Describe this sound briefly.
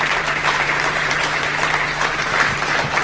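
Audience applauding.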